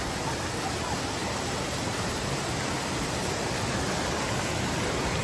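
Steady rushing of flowing water, a constant even hiss that stops abruptly near the end.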